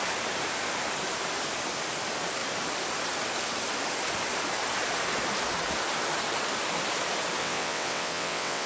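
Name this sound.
stream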